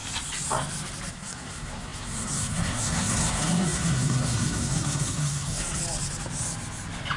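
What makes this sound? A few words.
whiteboard eraser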